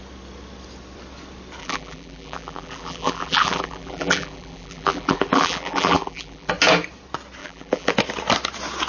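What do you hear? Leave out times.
A model airliner being unboxed by hand: a cardboard box opened and its packaging crinkling and tearing, with scattered clicks and knocks.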